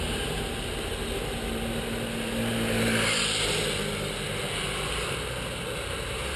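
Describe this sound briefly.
Street traffic and road noise picked up by a camera on a moving bicycle: a steady low rumble.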